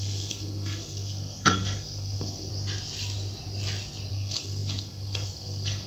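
Fingers mixing rice with fried greens on a metal plate: soft, faint squishing and scraping strokes about two a second, with one sharp click against the plate about one and a half seconds in.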